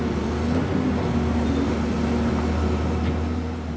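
Caterpillar tracked excavator's diesel engine running steadily, a low even drone with no breaks.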